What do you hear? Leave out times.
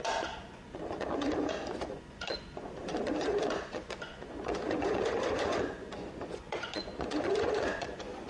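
Electric domestic sewing machine stitching in about four short runs with brief pauses and clicks between them, sewing a short line of tacking stitches to hold a folded fabric bow in place.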